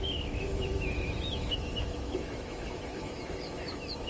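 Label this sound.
goose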